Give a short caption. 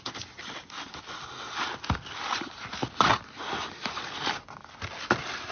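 Cardboard box of firework fountains being handled and pried at one-handed: irregular rustling, scraping and small knocks of cardboard and the paper-wrapped tubes inside.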